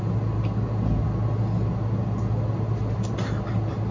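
A steady low machine hum with a faint hiss above it, and a few faint clicks a little after three seconds in.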